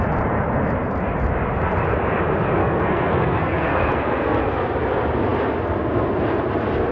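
Air New Zealand Boeing 787-9 on final approach, its Rolls-Royce Trent 1000 engines and airframe making a loud, steady jet rush, with a faint whine coming in near the end.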